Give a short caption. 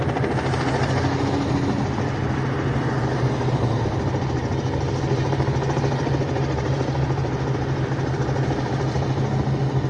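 Light two-bladed helicopter flying low overhead, its rotor and engine giving a steady drone.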